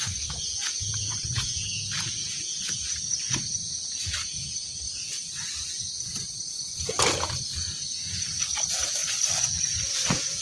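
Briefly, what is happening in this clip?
A steady high insect trill over close rustling and crinkling as leaves and plastic bags are handled.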